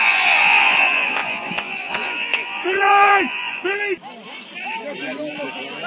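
Players and spectators shouting across a football pitch, with five sharp, evenly spaced claps in the first half and one loud drawn-out shout about two and a half seconds in.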